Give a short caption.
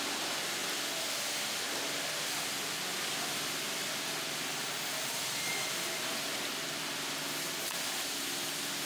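Running water pouring and splashing steadily as raw beef intestines are rinsed by hand.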